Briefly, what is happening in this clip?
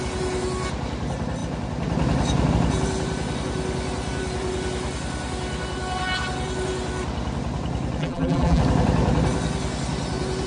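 Homemade band sawmill ripping teak.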